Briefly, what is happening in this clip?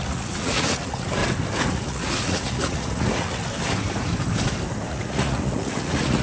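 Gusty wind buffeting the microphone over choppy sea, with a steady low rumble from the approaching high-speed passenger boats.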